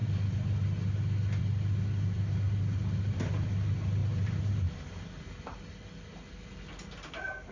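A steady low electrical hum from a running kitchen appliance, which cuts off abruptly about four and a half seconds in; light clicks and kitchen clatter follow near the end.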